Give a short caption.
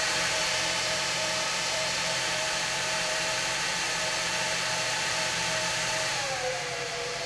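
HP ProLiant DL140 1U server's cooling fans spinning up at power-on: a sudden, loud whir with a whine that rises quickly and holds steady at full speed.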